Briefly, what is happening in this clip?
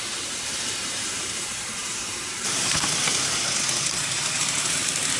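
N-gauge model train running on KATO Unitrack track: a steady hiss from the wheels on the rails and the small motor, swelling and easing as the train goes round the loops, with a few brief clicks.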